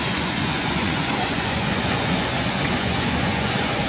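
Bagmati River in flood: muddy floodwater spilling over a low weir and churning through rapids, a steady rushing noise with no let-up.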